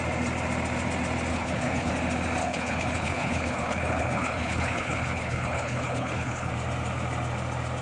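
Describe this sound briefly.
Farm tractor engine running steadily, driving a small round straw baler.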